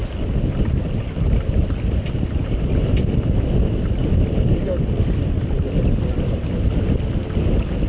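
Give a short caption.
Steady wind buffeting the microphone and water rushing past the hull of a C&C 34/36 sailboat under sail.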